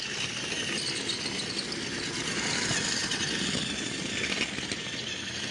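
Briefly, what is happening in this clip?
Battery-operated toy Thomas the Tank Engine running on plastic track.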